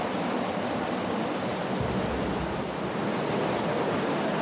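Creek water rushing steadily through the canyon narrows.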